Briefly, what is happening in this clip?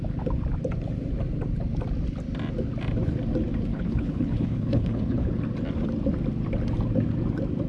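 Kayak paddling on calm canal water: the paddle dipping, water trickling and gurgling off the blades and hull, over a steady low rumble.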